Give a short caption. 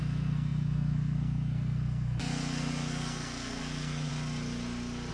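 An engine running steadily at idle, a low hum.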